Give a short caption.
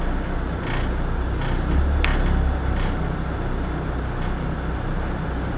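Irisbus Citelis 18 articulated city bus's rear-mounted diesel engine idling steadily while the bus stands at a stop, its low hum shifting a little now and then.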